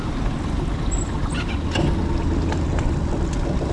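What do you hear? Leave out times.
Wind rumbling on the microphone, with a few faint light ticks scattered through it.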